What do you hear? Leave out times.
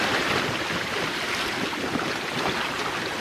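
Wind buffeting the microphone with a low rumble over the hiss of small waves washing on the shore.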